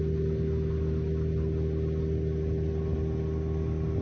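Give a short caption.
An engine running at a steady speed, a continuous drone with a steady hum.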